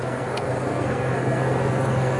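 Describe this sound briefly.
Truck engine and road noise heard inside the cab while driving.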